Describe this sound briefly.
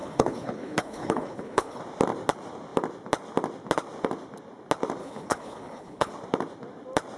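A consumer fireworks cake, Lesli Vuurwerk's "Tatoo!", firing shot after shot.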